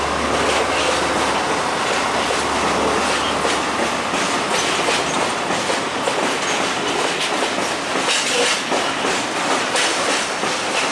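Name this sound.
freight train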